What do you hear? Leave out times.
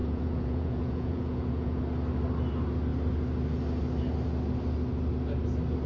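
Steady drone of a 2007 New Flyer D40LFR diesel city bus heard from inside the passenger cabin, the engine idling evenly while the bus stands.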